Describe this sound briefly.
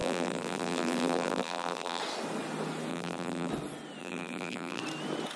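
Sped-up street sound from a city bicycle ride: a steady rush of traffic and wind noise.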